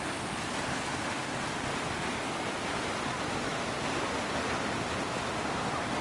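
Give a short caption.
Floodwater rushing over a road and gushing out of broken pavement and curbing: a steady, loud rush of water that changes abruptly in level and tone several times.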